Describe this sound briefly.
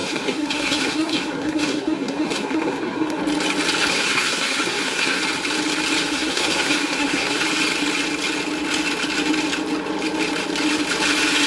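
Electric dry mill grinder running under load while milling dried corn kernels.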